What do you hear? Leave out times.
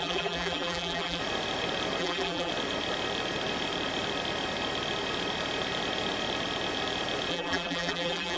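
Helicopter engine noise heard on board the camera aircraft: a steady hiss with several constant high whining tones, unchanging throughout.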